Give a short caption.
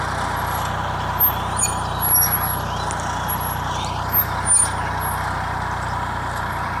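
Kubota L3608 tractor's diesel engine running steadily under load while pulling a disc plough through the soil to throw up a paddy-field bund.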